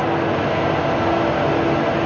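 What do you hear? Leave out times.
Steady mechanical drone with a constant hum.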